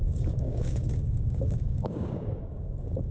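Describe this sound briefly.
Wind rumbling on the microphone, with scattered knocks and clatter.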